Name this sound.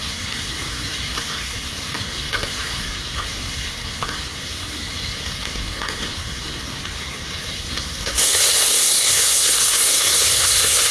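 frying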